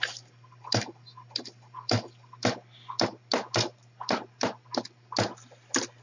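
Computer keyboard keys tapped one at a time: separate sharp clicks, about two a second, over a steady low electrical hum.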